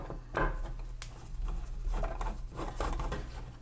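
Screwdriver working a small screw out of a metal tape-player chassis: a sharp click about half a second in, a lighter one soon after, then faint scratching and ticking as the screw is turned out.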